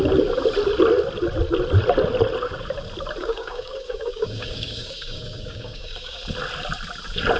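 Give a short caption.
Underwater recording of sea water moving around a submerged camera: a low, churning rumble with scattered knocks.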